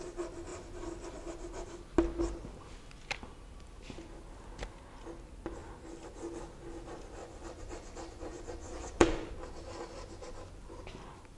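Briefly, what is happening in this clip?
Chalk scratching on a chalkboard as a sentence is written out, in short strokes with brief pauses between words, with a few sharper knocks of the chalk against the board.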